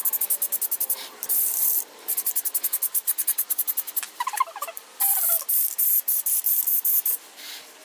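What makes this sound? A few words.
spray can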